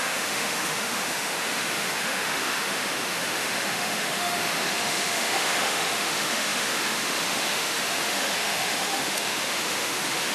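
Steady rush of falling and splashing water in an indoor water park pool, with faint voices here and there in the background.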